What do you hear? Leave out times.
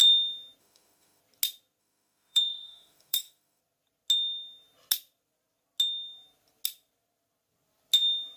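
S.T. Dupont lighter lid being flipped open and snapped shut over and over.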